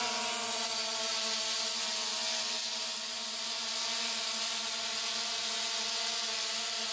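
DJI Phantom v1 quadcopter flying close overhead, fully loaded: its four motors and propellers give a steady buzzing hum with a hiss of rushing air.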